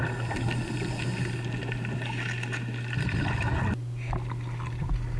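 Underwater ambience picked up by an action camera in its waterproof housing: a steady low hum under water noise, with scattered clicks and crackles. The sound changes abruptly about four seconds in, where the footage cuts.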